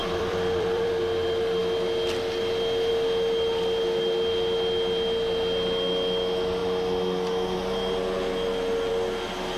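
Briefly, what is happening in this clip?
Hoover upright vacuum cleaner running steadily as it is pushed over carpet: a constant motor hum with a thin high whistle above it.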